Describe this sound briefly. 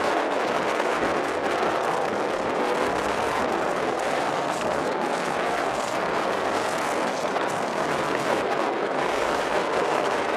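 Gale-force wind at Beaufort 8–9 blasting across the microphone: a loud, steady rush with constant crackling.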